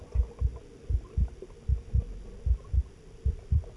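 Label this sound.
thumping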